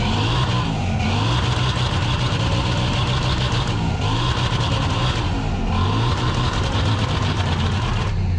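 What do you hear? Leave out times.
A stationary car's engine is revved hard over and over, its pitch sweeping up and down, with a harsh crackling rasp from the exhaust that comes and goes in long stretches.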